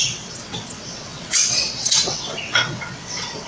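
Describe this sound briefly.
Close-miked mukbang eating of kimchi ramen: brief hissy slurps of noodles and broth, wet chewing and lip smacks, with many short sharp clicks scattered throughout.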